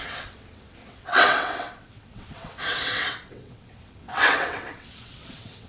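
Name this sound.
breathing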